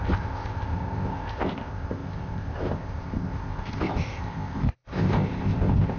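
Steady low rush of wind and water around a small fiberglass boat at rest, with scattered light knocks from handling on deck. The sound drops out for a moment about four and a half seconds in.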